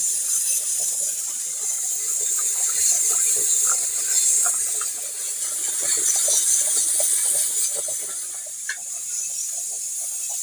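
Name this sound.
pressure cooker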